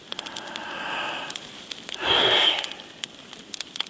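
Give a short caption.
Campfire crackling, with sharp pops scattered throughout. A man's breathing is heard.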